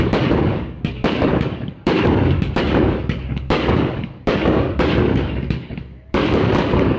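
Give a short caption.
Fireworks display.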